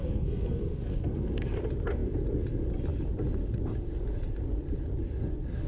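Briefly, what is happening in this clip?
Wind rushing over the microphone of a bike-mounted camera on a cyclocross bike ridden at speed, a steady low rumble, with occasional short clicks and rattles from the bike on the rough course.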